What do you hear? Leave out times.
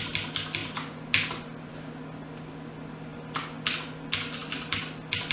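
Computer keyboard typing in two quick runs of about ten keystrokes each.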